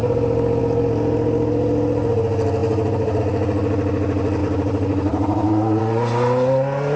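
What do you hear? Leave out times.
Honda CB 600F Hornet's inline-four engine through a three-inch straight pipe with no muffler, heard from the rider's seat.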